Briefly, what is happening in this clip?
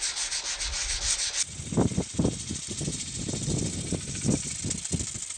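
150-grit sandpaper rubbed by hand over cured body filler on a car's rear wheel arch, smoothing the filler down.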